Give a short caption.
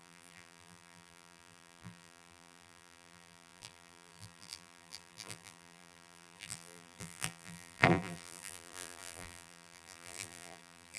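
Thin metal knife blade clicking and scraping against the glass and frame edge of a Sony Xperia Z2 Tablet as it is worked into the seam to pry off the display.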